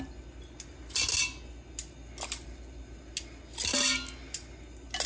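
Metal tongs clinking against a stainless-steel Instant Pot inner pot and its wire trivet as pieces of short rib are set in: several separate clinks, the loudest about four seconds in, with a brief metallic ring.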